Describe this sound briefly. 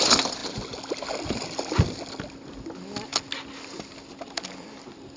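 A hooked muskie splashing and thrashing at the surface as it is fought to the boat.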